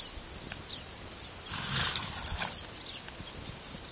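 Thoroughbred mare and foal walking on the soft dirt of a round pen, faint hoof steps, with one louder noisy stretch lasting about a second about two seconds in.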